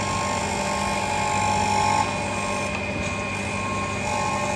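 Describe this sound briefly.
XYZ 1020 surface grinder running with its table traversing back and forth under power.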